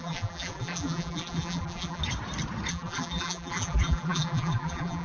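Light metal jingling, quick and uneven throughout, over a low rumble.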